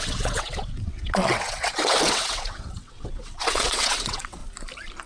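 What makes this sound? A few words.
fish splashing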